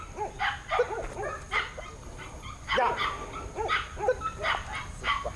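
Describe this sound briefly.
Belgian Malinois making short, high yips and whines over and over, eager for the ball it is waiting for a command to bite.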